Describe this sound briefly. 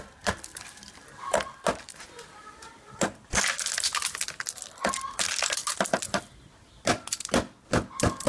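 Ice being cracked and knocked off a frozen motorcycle's front fender and wheel with metal pliers: a run of sharp cracks and clinks, with bursts of crunching, shattering ice in between.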